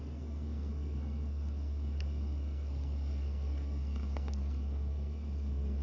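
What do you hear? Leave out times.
Steady rumble of a moving vehicle heard from inside, with scattered sharp clicks and a faint steady whine.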